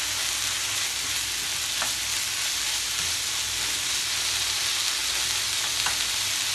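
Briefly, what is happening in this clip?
Ground turkey and diced onion sizzling steadily in a nonstick frying pan as a silicone spatula stirs and breaks up the meat, with a few light knocks of the spatula against the pan.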